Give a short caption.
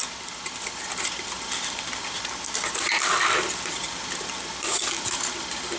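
Hand handling noise from a thin plastic membrane overlay on a Siemens KTP400 HMI panel being bent and fitted.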